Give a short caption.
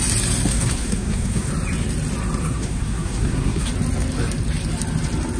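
Ribeye steaks sizzling on the grates of a hot propane grill: a steady hiss with a few faint pops.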